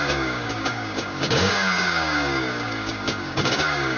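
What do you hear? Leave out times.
Maico 490 two-stroke single-cylinder motocross engine running and being revved in repeated sharp throttle blips, each rev falling away again.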